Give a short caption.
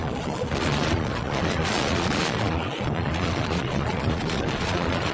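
Strong storm wind buffeting a phone microphone: a loud, steady rush of noise with no break.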